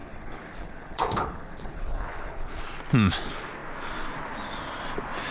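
Thin steel window frames being handled, with one sharp metallic clack about a second in. About halfway through comes a short falling vocal grunt, all over a steady background hiss.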